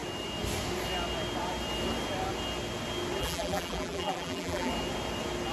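Steady din of plastics-plant machinery, with indistinct voices talking over it and a faint steady high tone running through most of it.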